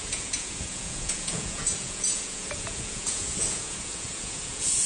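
Light metallic clinks and knocks as a steel motor shell is handled and seated in the welding machine's fixture. Near the end comes a short, loud burst of compressed-air hiss from the machine's pneumatic system, followed by a steadier hiss.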